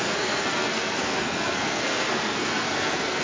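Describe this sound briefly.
Steady, loud rush of water running down a water park slide, an even hiss with no break.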